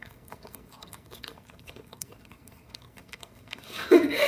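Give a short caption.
Shih Tzu licking and chewing sticky peanut butter, its mouth smacking in a run of small irregular clicks.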